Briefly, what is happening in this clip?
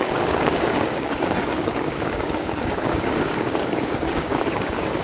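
Heavy rain falling on an umbrella held just above the microphone.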